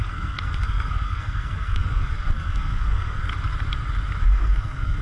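Motorcycle engines running at low speed, a steady low rumble that rises and falls slightly, with wind buffeting the microphone.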